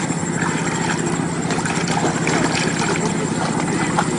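Water sloshing with small splashes as a man wades waist-deep through a river and works a hand net through it. A steady low hum runs underneath.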